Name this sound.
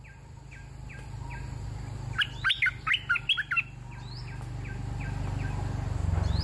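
bulbul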